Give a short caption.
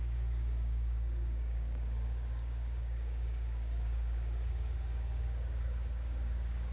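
A Chevrolet Vectra's four-cylinder engine idling: a steady, loud low hum heard from beside the car.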